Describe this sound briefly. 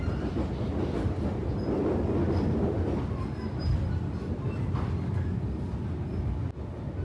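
Passenger train running on the rails: a loud, steady rumble with repeated clicks of wheels over the track.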